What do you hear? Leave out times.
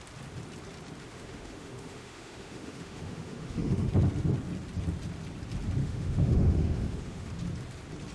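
Steady heavy rain with two long rolls of thunder.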